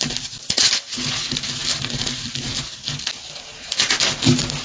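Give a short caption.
Bare hands crushing and crumbling pieces of gym chalk, dyed and plain, in a dense run of powdery crunches and crackles.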